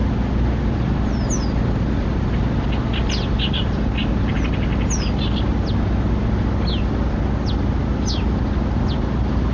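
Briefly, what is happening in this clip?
White wagtail giving its sharp 'chichi' calls: short, high, downward-slurred notes repeated at irregular intervals.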